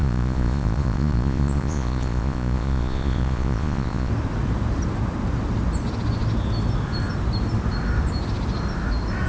the city, the country & me: february 3, 2013
Deutschland, European Union